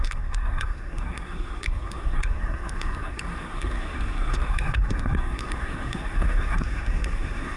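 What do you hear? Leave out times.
Longboard wheels rolling fast down an asphalt road, with wind rushing over the action camera's microphone.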